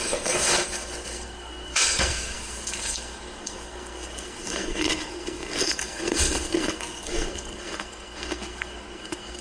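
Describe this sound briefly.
Powdery freezer frost being crunched and chewed close to the microphone.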